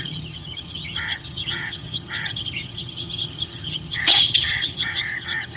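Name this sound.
rifle shot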